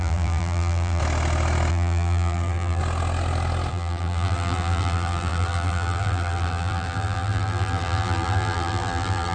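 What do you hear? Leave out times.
Swaraj 843 XM four-wheel-drive tractor's three-cylinder diesel engine running steadily under load, pulling a heavy disc harrow through hard soil.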